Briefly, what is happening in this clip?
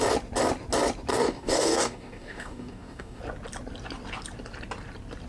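A person slurping cup ramen noodles through the lips: one long pull.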